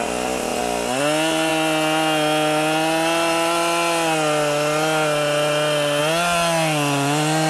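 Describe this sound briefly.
Husqvarna 372 XP two-stroke chainsaw revving up and cutting through a large oak log, its engine pitch dipping and recovering again and again under the load of the cut.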